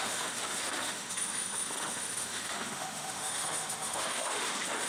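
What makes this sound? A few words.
metal clanking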